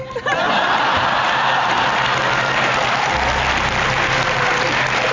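Studio audience applauding and laughing, breaking out about half a second in and carrying on steadily.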